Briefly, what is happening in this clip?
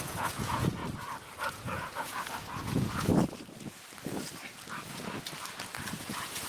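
A bull terrier and another dog playing, their dog sounds coming in short, irregular bursts.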